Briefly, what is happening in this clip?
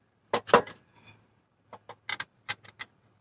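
Sharp metal clicks and taps from a tool worked against an automotive AC compressor clutch hub while its lock ring is seated.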